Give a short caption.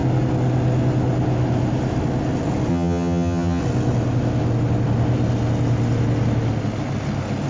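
Griffon 12000TD hovercraft running at speed, its engines and ducted propellers giving a loud, steady, pitched drone over a rushing wash as it crosses the water and comes up onto the beach.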